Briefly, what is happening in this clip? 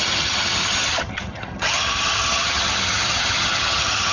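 National EZT108 12 V cordless drill-driver running with no load, a steady motor whine.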